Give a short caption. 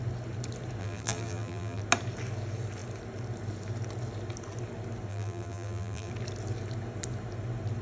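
Thick, creamy sauce bubbling and simmering in a pan, with a steady low hum beneath it. Several sharp clicks are scattered through it, one of them as a spatula goes into the pan.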